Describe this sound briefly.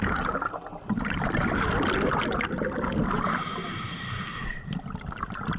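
A scuba diver's regulator breathing heard underwater, muffled through the camera housing.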